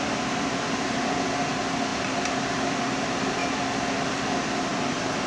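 Steady fan-like hum running throughout, with one sharp clink about a third of half a second in and two faint light ticks a couple of seconds later, as a stainless-steel cup and glass bottle are handled.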